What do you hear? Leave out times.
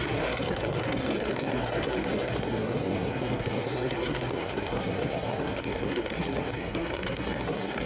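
Buell 1125R motorcycle's V-twin engine running steadily under way, mixed with wind and road noise.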